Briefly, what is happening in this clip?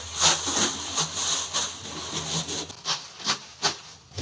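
Fresh leafy branches rustling and crackling as they are spread and pressed down by hand into a bed of leaves, in quick irregular strokes.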